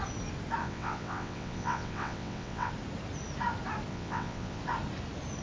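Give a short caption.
A dog barking faintly and repeatedly in many short, irregular barks.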